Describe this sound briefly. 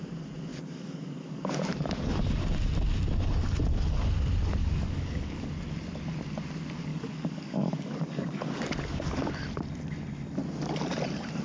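Scattered knocks, clicks and rubbing of fishing gear being handled in a kayak as a fish is netted, over low wind rumble on the microphone.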